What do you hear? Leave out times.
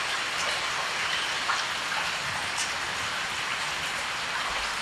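Steady rain falling, with scattered nearby drops heard as small ticks.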